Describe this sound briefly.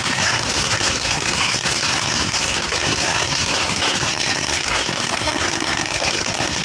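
Many paintball markers firing across the field at once: a continuous dense crackle of rapid pops, with voices shouting now and then.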